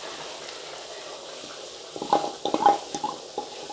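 Chicken and its released juices sizzling and simmering in a pan. From about two seconds in, a spoon knocks and scrapes against the pan again and again, with a short metallic ring on some strokes, as ground masala paste is spooned in.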